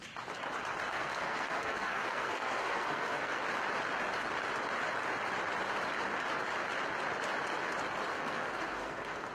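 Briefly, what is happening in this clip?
A crowd applauding steadily in two long rounds.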